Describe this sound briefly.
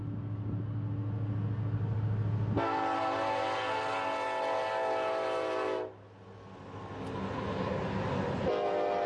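BNSF empty coal train with SD70ACe and ES44AC diesel-electric locomotives passing. The engines hum louder as they approach.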